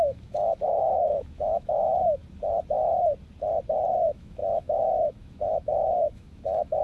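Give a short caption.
Spotted dove cooing.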